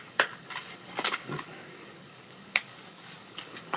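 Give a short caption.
Scattered sharp clicks and light knocks from hand work on a sawmill carriage's headblock hardware, about eight in all.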